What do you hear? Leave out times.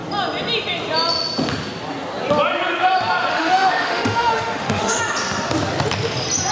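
Basketball game in an echoing gym: a ball bouncing on the hardwood court and indistinct shouting from players, coaches and spectators.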